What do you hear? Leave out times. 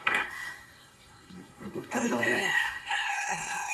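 A rooster crowing.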